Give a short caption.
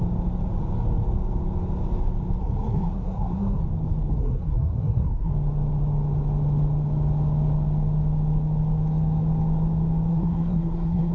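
Fiat Stilo Abarth's 2.4-litre five-cylinder engine pulling hard on track.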